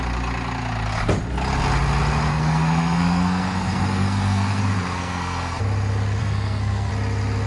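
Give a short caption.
Heavy vehicle engine running steadily.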